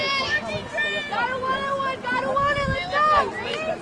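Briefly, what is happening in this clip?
Several voices shouting and calling out, overlapping one another throughout, as players and onlookers do at a soccer game.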